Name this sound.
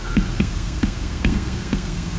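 stylus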